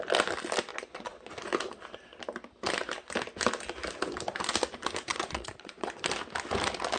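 Clear plastic bag around a graphics card crinkling and crackling as hands grip it and lift the card out of its box. A dense, irregular run of crackles goes on throughout.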